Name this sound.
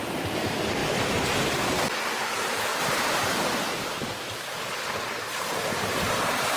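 ocean waves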